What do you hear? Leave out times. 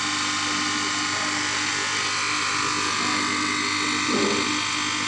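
Steady electric hum of aquarium air pumps and filters, with a constant hiss of bubbling water from the air stones.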